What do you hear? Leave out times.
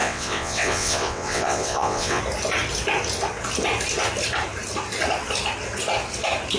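Pakistani bully dog lapping water from a plastic bucket.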